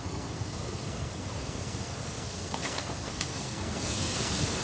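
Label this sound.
wind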